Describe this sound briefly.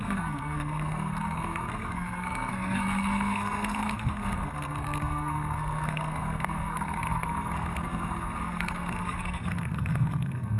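Honda Civic 1.3's four-cylinder engine heard from inside the cabin, running hard at high revs.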